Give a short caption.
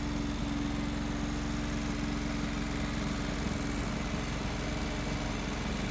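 John Deere 425 lawn tractor's 20 hp liquid-cooled overhead-valve V-twin engine running steadily at a constant speed.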